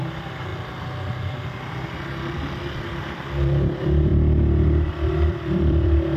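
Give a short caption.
Small motorcycle engine running as it rides over a rough dirt road.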